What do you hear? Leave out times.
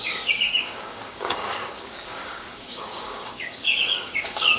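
Footsteps and scuffs on a rocky hill trail.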